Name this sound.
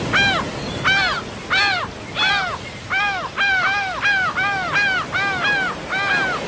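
gull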